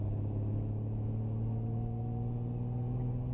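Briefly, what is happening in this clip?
Triumph GT6 Mk2's two-litre straight-six engine pulling uphill, its revs rising slowly.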